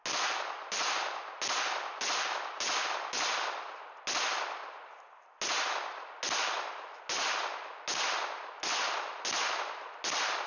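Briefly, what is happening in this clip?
Gunshots: a single shot.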